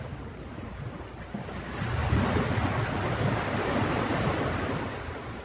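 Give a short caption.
Ocean surf.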